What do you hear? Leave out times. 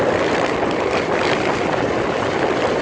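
Steady rush of wind on the microphone mixed with dirt bike engines running at highway speed, heard from a moving bike.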